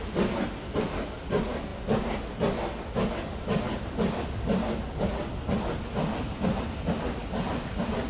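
GWR Castle class four-cylinder steam locomotive 5043 Earl of Mount Edgcumbe pulling away, its exhaust beating in an even chuff-chuff rhythm that quickens as it gathers speed, over the low rumble of its coaches rolling past.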